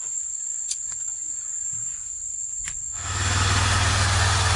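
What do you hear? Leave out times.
Steady low drone of a vehicle's running engine heard from inside the cab.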